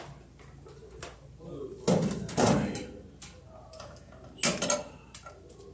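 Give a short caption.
Scattered clicks, taps and rustles of electrical wires and pliers being worked at a metal junction box.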